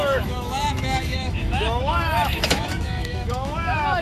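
High-pitched children's voices calling out over a steady low rumble, with one sharp click a little before three seconds in.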